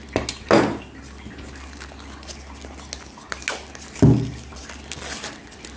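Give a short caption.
Plastic shrink wrap being cut and peeled off a cardboard Blu-ray slipcase, with light crinkling and several sharp knocks and taps as the case is handled.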